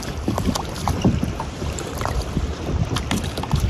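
Wind buffeting the microphone over choppy open water, with small waves lapping and splashing irregularly against a kayak.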